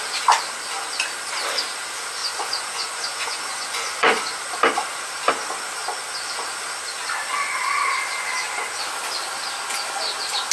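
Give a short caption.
Sharp clicks and clinks of chopsticks, metal tongs and a knife against a ceramic plate, in scattered groups.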